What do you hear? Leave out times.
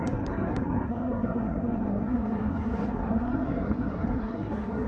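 Jet noise from an Airbus A350-900's Rolls-Royce Trent XWB turbofans as the airliner climbs away after takeoff.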